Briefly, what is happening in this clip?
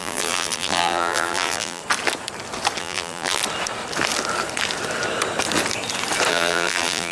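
Footsteps scuffing and crunching on a gritty asphalt-shingle roof scattered with dry pine needles: an irregular run of scrapes and crunches.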